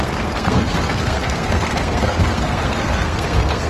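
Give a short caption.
Steady hiss and patter of the boat's water sprayers showering the sea surface at the stern, as used in pole-and-line tuna fishing, with a few faint knocks.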